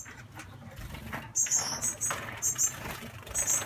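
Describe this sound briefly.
Juvenile Gouldian finches bathing in a shallow water dish: splashing and wing-fluttering, with short, very high chirps that come in quick clusters again and again.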